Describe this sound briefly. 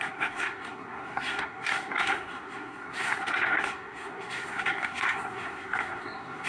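Paper pages of a paperback textbook being leafed through by hand: irregular rustles and flips, over a faint steady hum.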